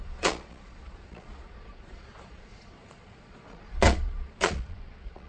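Three sharp clacks, one about half a second in and two close together near the end, the first of the pair with a low thud, as things are handled at a clothes closet.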